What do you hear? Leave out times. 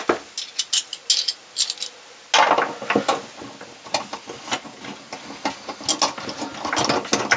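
Small metal parts of a saddle valve clamp — its bracket and screws — clicking and clinking as they are handled and fitted onto a PEX water line.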